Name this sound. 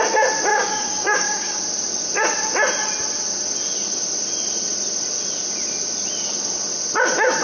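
dog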